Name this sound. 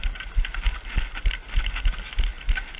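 bass drum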